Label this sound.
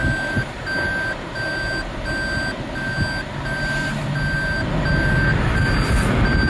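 reverse beeper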